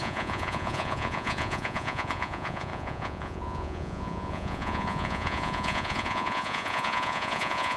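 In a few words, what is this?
bulldozer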